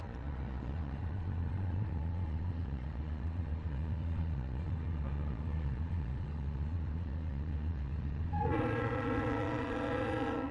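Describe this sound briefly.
Norfolk Southern high-hood EMD GP diesel locomotive sounding its air horn.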